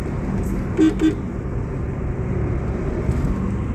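Car engine and road noise heard from inside the cabin while driving, a steady low hum. Two short beeps come close together about half a second in.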